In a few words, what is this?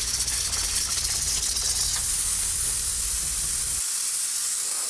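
pressure cooker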